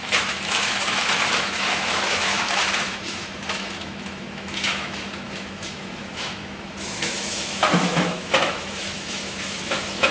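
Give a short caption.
Washing up at a kitchen sink.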